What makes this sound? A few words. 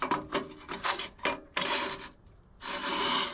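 tray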